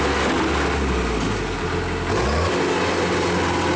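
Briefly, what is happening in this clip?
Kubota DC-105X combine harvester running, its diesel engine and machinery humming steadily.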